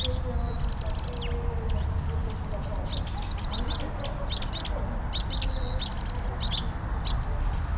Mariánské Radčice, Tschechische Republik - Village fair from outside the village
Village fair from outside the village.